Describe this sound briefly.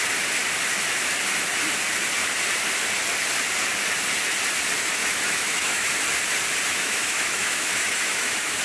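Small waterfall pouring over a rock ledge into a pool: a steady, even rush of falling water.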